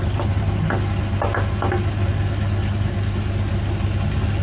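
Wooden spoon scraping shrimp off a plate into a frying pan, with a few light taps and knocks in the first two seconds. A steady low hum runs underneath.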